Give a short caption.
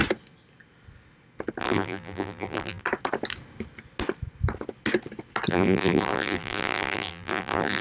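Typing on a computer keyboard.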